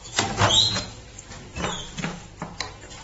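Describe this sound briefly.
Plastic bird drinkers and their clip-on spout caps being handled and set into a plastic carrier tray: scattered clicks and knocks.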